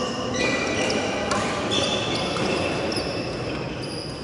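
Badminton rally: rackets strike the shuttlecock a few times, sharp clicks, among many short high squeaks of shoes on the court floor.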